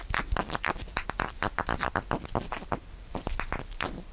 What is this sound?
wood balls handling
Medium to small sized wooden balls handled in hands.